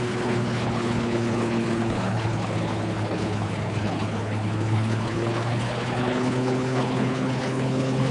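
Pitts Special biplane's piston engine and propeller running steadily in flight. The engine note dips a little about two seconds in and climbs back about halfway through.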